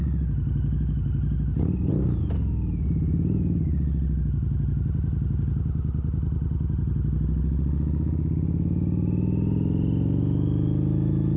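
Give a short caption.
Harley-Davidson V-Rod Muscle's liquid-cooled 1250 cc V-twin running through Vance & Hines Competition Series slip-on mufflers with the catalytic converters removed, heard from the rider's seat while riding.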